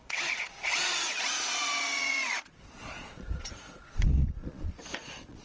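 Cordless drill driving a wood screw into Western Red Cedar: a short blip, then a steady whine for about two seconds that drops in pitch as the screw seats and the motor stops. Then two dull thumps, about a second and a half apart.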